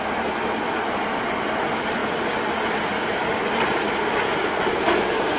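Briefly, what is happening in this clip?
A vehicle passing by.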